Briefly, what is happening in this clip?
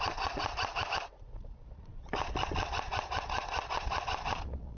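Airsoft electric rifle firing full-auto in five bursts of rapid, evenly spaced shots.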